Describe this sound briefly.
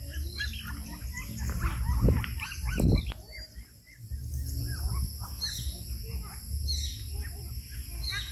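Young monkeys giving many short, high squeaks and chirps, over a steady high trilling of insects and a low rumble with a few dull thumps.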